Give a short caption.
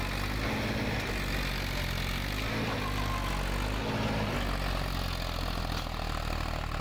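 Diesel tractor engine running steadily at low revs.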